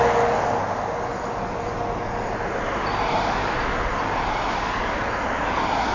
Beograd, Serbia - ambiance from the access road to freeway near belgrade
klaxon 00:01:48,00000000
grincements remorques travaux ? 00:01:56,00000000
instant calme 00:04:38,44379167
passage engin de chantier 00:06:20,00000000